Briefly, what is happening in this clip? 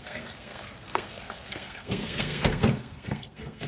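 Tap water running and splashing over mushrooms in a stainless steel colander in a metal sink, with scattered clicks and knocks as the colander and mushrooms are handled.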